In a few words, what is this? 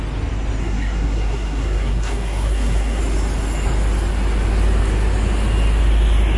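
car engine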